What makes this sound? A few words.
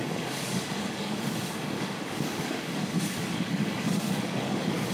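steam whistle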